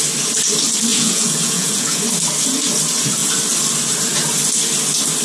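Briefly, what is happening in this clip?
Shower running: water from the showerhead spraying down onto the shower floor in a steady rush, with a few small clicks. The flow is weak, which the plumber guesses is due to a water-saving restrictor in the head.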